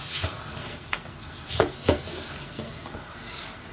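Kitchen utensils and dishes being handled: a few scattered clinks and knocks, with two louder knocks close together about two seconds in.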